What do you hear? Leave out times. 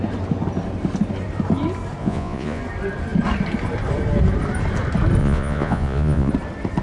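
Horse's hoofbeats at the canter on a sand arena surface, a run of muffled thuds, with background voices.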